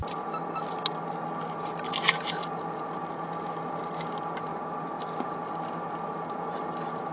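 Screwdriver working screws out of the sheet-metal base of a stamp vending machine: small scattered clicks and scrapes, sharpest about one and two seconds in, over a steady faint hum.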